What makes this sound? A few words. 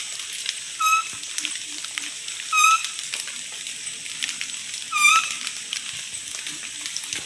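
deer call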